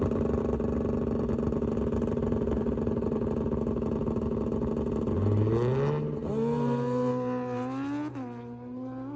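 A race car engine held at steady high revs, then accelerating with a rising pitch, a sharp drop in pitch about seven and a half seconds in like a gear change, and fading as it pulls away.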